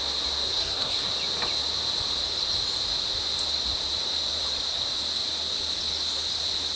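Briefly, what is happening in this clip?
Steady chorus of insects in roadside jungle vegetation: one continuous high-pitched drone that does not change.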